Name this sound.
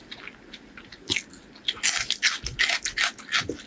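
chewing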